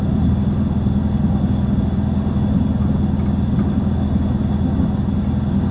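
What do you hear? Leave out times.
Passenger train running along the track, heard from inside the carriage: a steady low rumble.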